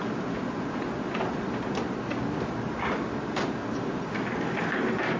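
Scattered light clicks and knocks, the loudest two close together near the end, over a steady room hiss: a person settling into a classroom desk and chair.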